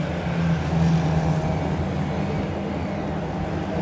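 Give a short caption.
A pack of ministox, Mini-based stock cars, racing: several small engines running hard at once.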